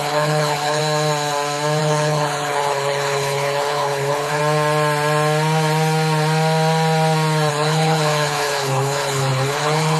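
Gas chainsaw running at high revs while cutting a log, its pitch wavering slightly as it bites. Near the end the throttle is released and the engine winds down.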